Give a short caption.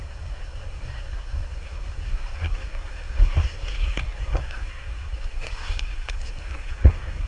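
Small waves lapping and splashing against an inflatable float on the sea, with a few brief splashy hisses, over a steady low rumble of wind on the microphone.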